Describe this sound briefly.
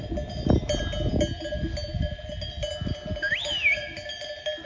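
Bells on a flock of grazing sheep ringing and jangling steadily.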